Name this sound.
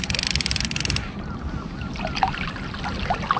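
fishing reel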